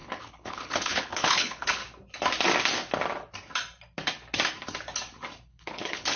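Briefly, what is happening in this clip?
Lipstick tubes and small plastic cosmetic cases clicking and clattering as they are handled and set down on the vanity top, in quick runs of taps with short pauses between.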